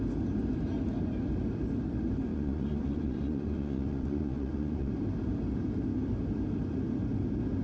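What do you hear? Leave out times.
Cabin noise of a Boeing 737-800 rolling along the runway after landing: a steady, loud low rumble of its CFM56 engines and wheels, easing slightly as it goes.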